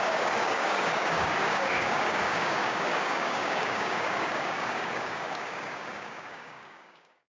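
Audience applauding, a dense steady clapping that fades out over the last couple of seconds.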